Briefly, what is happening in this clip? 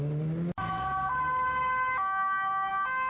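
A vehicle engine accelerating.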